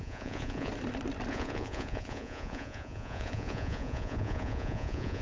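Mountain bike riding down a rough dirt trail: tyres crunching over dirt and stones and the bike rattling over bumps, with a run of sharp knocks about a second or two in. Wind rumbles on the microphone, growing louder about four seconds in as speed builds.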